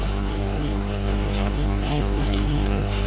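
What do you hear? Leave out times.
Steady electrical mains hum: a low buzz with many evenly spaced overtones that holds unchanged through the pause.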